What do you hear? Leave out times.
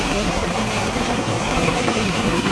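Steady rumble and rush of a vehicle driving, heard from inside the cabin, starting abruptly after a brief moment of silence.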